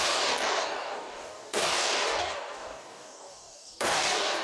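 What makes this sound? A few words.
rifle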